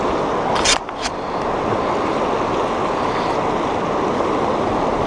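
Steady rush of wind on the microphone and moving river water, with two sharp knocks about half a second in.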